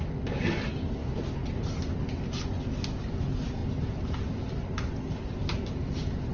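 Steady low hum with scattered faint light clicks and taps, as of small objects being handled on a work table.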